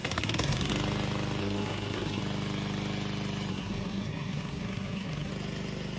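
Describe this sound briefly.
Loncin 224cc single-cylinder four-stroke gasoline engine pull-started with its recoil starter.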